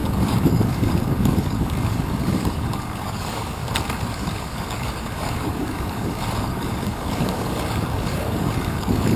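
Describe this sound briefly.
Low, steady rumble of wind buffeting and road vibration picked up by a handlebar-mounted GoPro Hero 2 on a moving bicycle.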